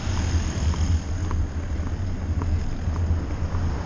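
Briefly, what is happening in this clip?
Steady wind buffeting and deep rumble on a bicycle-mounted action camera's microphone as the bike rolls along a paved city street, with road traffic in the background.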